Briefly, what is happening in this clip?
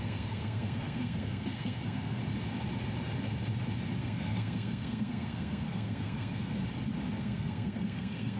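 Passenger train running along the track, heard from inside the carriage: a steady low rumble of wheels and carriage.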